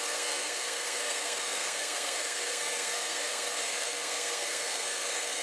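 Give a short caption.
Handheld gas torch burning with a steady hiss as its flame heats a metal branding iron.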